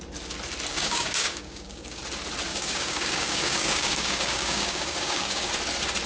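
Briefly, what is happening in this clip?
Plastic bag of frozen mixed vegetables crinkling as it is shaken out over a glass baking dish, with frozen pieces dropping into the dish. The rustling comes in several spells with short pauses.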